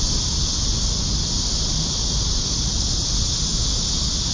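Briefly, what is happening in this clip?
Steady high insect buzz over a low wind rumble on the microphone.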